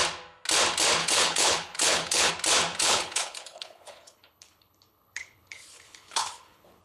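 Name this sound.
BB gun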